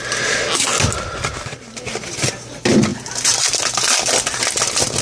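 Foil wrapper of a Pokémon TCG booster pack crinkling and tearing as it is opened by hand, in irregular rustles that are loudest in the second half.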